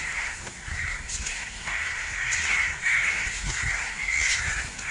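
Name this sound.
birds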